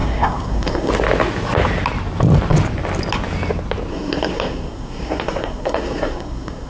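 Turkish Angora cat biting and pawing at a leash: a scatter of small clicks and rustles, with one low thump a little under two and a half seconds in, the loudest sound.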